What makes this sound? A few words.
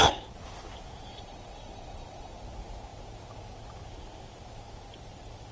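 sharp sound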